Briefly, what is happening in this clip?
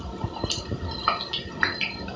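Triangles of spiced wheat-flour dough deep-frying in hot oil in a kadhai: a steady sizzle with many scattered crackles and pops.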